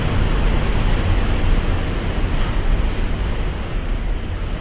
Carillon, Dunkerque, France - Carillon of the Beffroi, Dunkerque, 3 p.m.
Carillon of the Beffroi in Dunkirk, recorded high up in the bell chamber during a force 8 gale. Zoom H4n.
23 December 2013